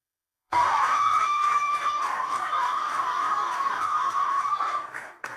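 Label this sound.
applause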